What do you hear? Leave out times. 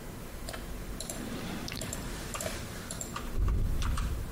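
Typing on a computer keyboard.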